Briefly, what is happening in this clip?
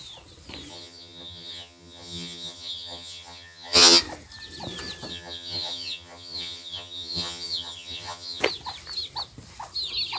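Farmyard chickens: many rapid, high, falling peeps with some lower short clucks.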